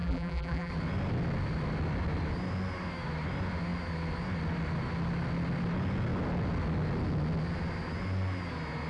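Quadcopter's electric motors and propellers whining loudly as heard by the drone's own onboard camera, the pitch rising and falling together with the throttle, over a heavy low rumble.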